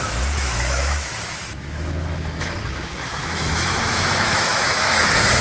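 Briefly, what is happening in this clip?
Off-road vehicle engines working under load as a Toyota Hilux and a Nissan Patrol drive through deep mud, revs rising and falling, with tyres churning mud and water.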